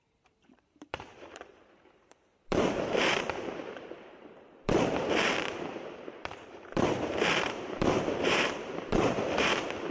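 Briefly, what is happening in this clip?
A 20-shot, 1-inch fireworks cake firing.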